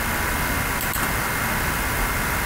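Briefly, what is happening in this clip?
Computer mouse clicks: about twenty short, sharp clicks at irregular intervals, some in quick pairs, over faint steady background hiss.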